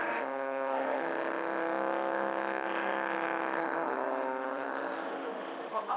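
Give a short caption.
Engine of a radio-controlled Fokker scale model plane running steadily in flight, its pitch shifting a little as it manoeuvres.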